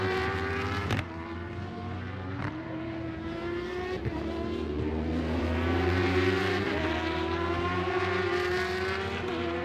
Unit 3 Within Snetterton Circuit, W Harling Rd, Norwich, United Kingdom - British Superbikes 2006 ... superbikes qualifying ...
british superbikes 2006 ... superbikes qualifying ... one point stereo mic to mini disk ...
17 June